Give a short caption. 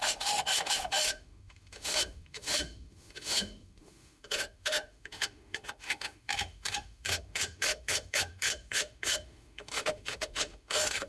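A hand tool scraping old grime and rust off a metal part in quick back-and-forth strokes. The strokes come in bursts with short pauses.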